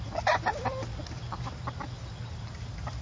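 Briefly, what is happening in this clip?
Hens clucking softly and now and then inside a chicken tractor.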